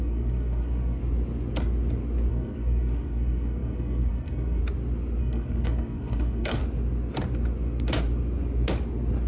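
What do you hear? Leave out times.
Frigidaire FFRE08L3Q1 window air conditioner running with a steady low hum, while its plastic front grille louvers give off scattered sharp clicks as they are handled.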